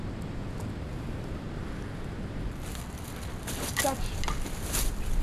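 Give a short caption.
Steady low wind rumble on the microphone.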